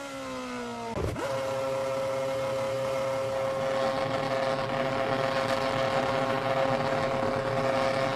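Ferrari Formula 1 car's 2.4-litre V8 engine, its note falling as the car runs off the track, then a sharp thud about a second in as it hits the tyre wall. After the impact the engine keeps running at steady, unchanging revs.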